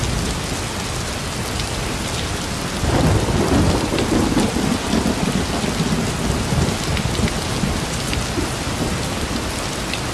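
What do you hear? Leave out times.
Heavy rain falling steadily, with thunder.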